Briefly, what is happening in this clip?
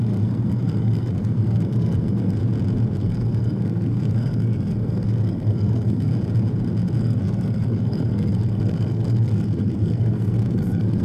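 Steady, loud low-pitched engine and airflow noise inside the cabin of an Airbus A330-200 climbing out after takeoff.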